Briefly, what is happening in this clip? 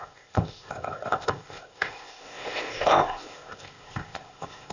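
Screwdriver and metal drain fitting in a bathtub drain: irregular small clicks and scrapes as the fitting is worked by hand.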